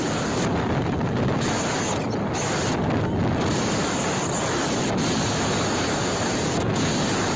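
Wind buffeting the microphone of a phone on a moving motorcycle: a loud, steady rushing that covers everything else.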